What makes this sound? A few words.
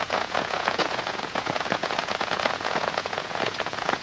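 rain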